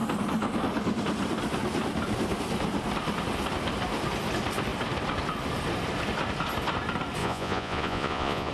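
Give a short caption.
LSWR S15 4-6-0 steam locomotive No. 506 hauling a train of coaches past, the coaches' wheels clattering over the rail joints.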